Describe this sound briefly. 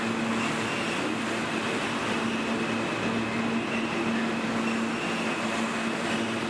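R160 subway train running along the platform, its cars passing close by: a steady rumble of steel wheels on rail, with a steady low hum and a thin high tone over it.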